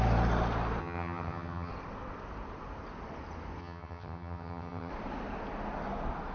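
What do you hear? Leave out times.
Road traffic, with one vehicle passing close by.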